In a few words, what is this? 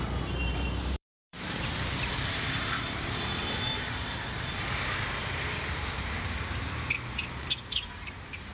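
traffic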